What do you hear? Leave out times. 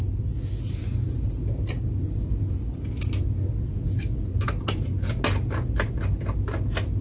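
Small irregular metallic clicks and taps of a screwdriver and wire being worked at the terminals of an industrial contactor.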